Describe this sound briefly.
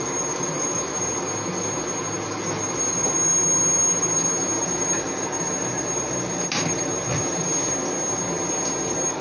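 A hybrid solar inverter running with a steady electrical hum and a thin high whine, broken by three sharp clicks.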